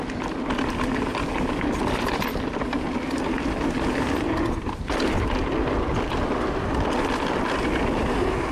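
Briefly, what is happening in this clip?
Cube Stereo Hybrid 160 e-mountain bike rolling fast down a dirt trail.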